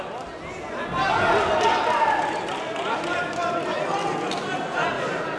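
Several people talking and calling out at once in a large sports hall; the voices are indistinct.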